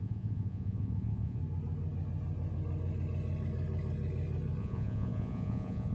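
Exhaust of a freshly rebuilt 6.0-litre LQ9 V8 idling steadily at the tailpipe, heard through a homemade muffler. The engine carries 5.3 heads and an LS6 cam.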